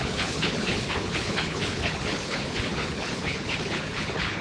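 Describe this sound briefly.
Carriages of the Puffing Billy narrow-gauge heritage steam train rolling past over a timber trestle bridge, the wheels clicking over rail joints in a quick, even rhythm.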